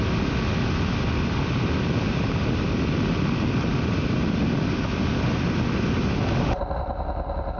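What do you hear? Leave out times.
A BMW R1200GS Adventure motorcycle's boxer-twin engine running while riding, with heavy wind rush.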